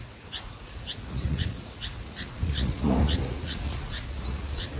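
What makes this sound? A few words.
bird chicks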